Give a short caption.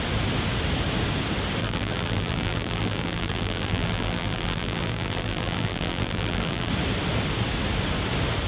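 Waterfall pouring over a rock ledge into the pool below: a steady, unbroken rush of falling water with no change in level.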